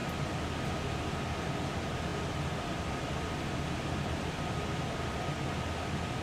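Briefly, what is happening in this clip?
Bosch IDS 2.1 heat pump system running steadily in heating mode: an even hum of fan and moving air, with a faint steady high tone over it.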